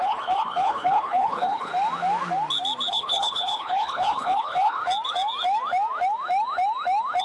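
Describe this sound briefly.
Several sirens sounding at once.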